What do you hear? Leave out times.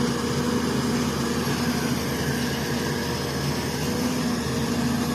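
SDLG E6210F crawler excavator's diesel engine running steadily under working load, with a continuous mechanical drone, while the machine digs and swings buckets of soil.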